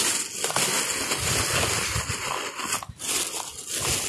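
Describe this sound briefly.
Irregular crinkling and rustling close to the microphone, broken by a few sharp clicks.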